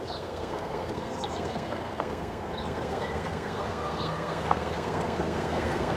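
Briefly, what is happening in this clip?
A four-wheel-drive SUV driving on a gravel road.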